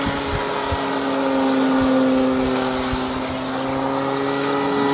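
Electric motor and propeller of a Dynam WACO 1270mm RC biplane humming steadily in flight, faint and distant, its pitch wavering slightly and its loudness swelling and easing as the plane moves.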